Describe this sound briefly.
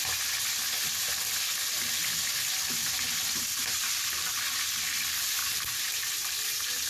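Whole quail deep-frying in hot oil in a black wok, a steady loud sizzle. A few sharp clicks of the steel slotted spoon against the pan as the birds are lifted out.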